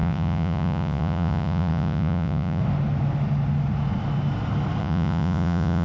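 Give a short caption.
Moto Morini X-Cape 650's Kawasaki-based 650cc parallel-twin engine running at a steady road cruise of about 55 mph, heard from on the bike with road and wind noise.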